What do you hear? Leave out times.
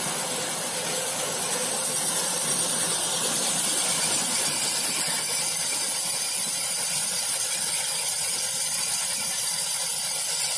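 Fully automatic paper and foil lamination machine running: a loud, steady mechanical noise from its motors and rollers.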